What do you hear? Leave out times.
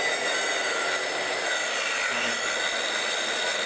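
Old Black & Decker circular saw running and cutting through a wooden board, its blade long overdue for replacement.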